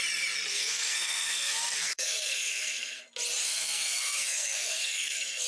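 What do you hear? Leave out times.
Chicago Electric miter saw cutting hardwood strips into diamond blocks at a 30-degree angle, over and over.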